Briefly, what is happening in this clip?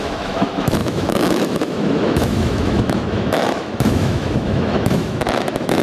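Multibreak aerial fireworks shells bursting in rapid succession, mixing colour breaks with sharp salute reports.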